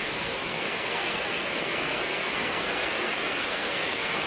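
Steady hubbub of a crowd talking and walking in a busy indoor market, many voices blending into a dense wash of noise.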